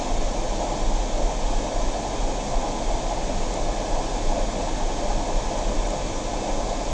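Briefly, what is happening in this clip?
Steady rushing background noise with a low electrical hum underneath, flickering slightly in loudness.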